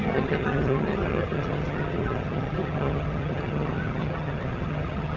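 Steady low hum with faint, indistinct voices murmuring underneath.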